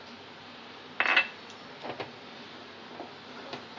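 Wooden spoon stirring thick, sticky mango jelly in a steel saucepan, with soft scraping and light knocks of wood against the pan. One louder clatter comes a little over a second in.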